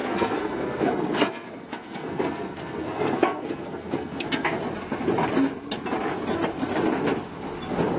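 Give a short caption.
Komatsu D65PX crawler bulldozer's diesel engine running as the machine crawls off a truck deck and away, its steel tracks clanking continuously.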